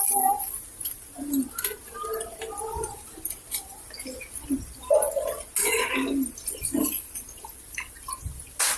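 A ladle knocking against a cooking pot a few times, faint, with soft scattered sounds between; two of the sharpest knocks come close together near the end.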